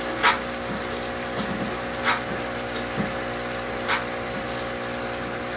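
Large oscar and parrot fish striking at food on the aquarium's water surface: short splashy pops, the three clearest about half a second, two and a quarter and four seconds in, over a steady low hum.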